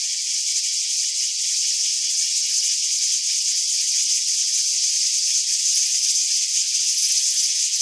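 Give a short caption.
Cicada buzzing: a steady, high-pitched shrill drone with a fine, rapid pulse.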